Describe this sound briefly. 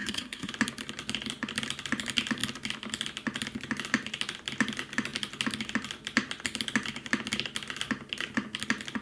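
Continuous typing on a custom Quantrik QXP mechanical keyboard fitted with lubed vintage Cherry MX Black linear switches, a polypropylene plate and GMK keycaps. The keystrokes run densely, with a few short pauses.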